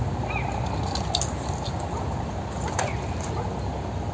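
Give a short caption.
Steady low rush of the flowing river.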